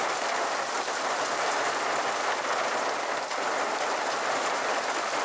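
Light rain falling in a faint, steady patter, with scattered ticks of single drops.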